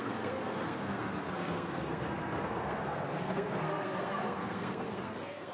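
Several stock car engines running together as the pack laps the oval, loud and steady, with small rises and falls in pitch as drivers get on and off the throttle. The sound fades out near the end.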